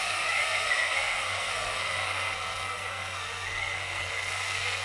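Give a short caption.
Short Skyvan's twin turboprop engines and propellers running steadily.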